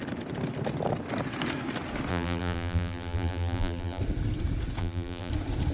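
Wind buffeting the microphone of a camera on a moving bicycle, with the rolling noise of the tyres on rough asphalt. A few light clicks sound before the low rumble grows heavier about two seconds in.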